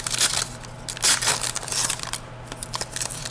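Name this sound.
card pack wrapper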